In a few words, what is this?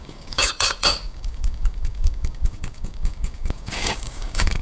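power tools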